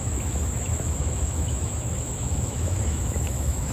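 Insects singing outdoors in a steady, unbroken high-pitched drone, over a faint low background rumble.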